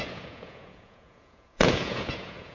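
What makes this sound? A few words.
fireworks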